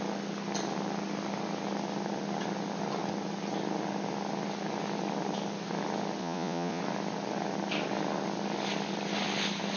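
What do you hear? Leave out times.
Kittens purring steadily and faintly while suckling, with a few soft ticks.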